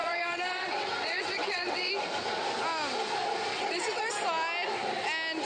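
Speech only: voices talking and chattering.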